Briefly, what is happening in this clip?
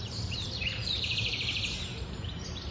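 Outdoor park ambience: a steady low rumble.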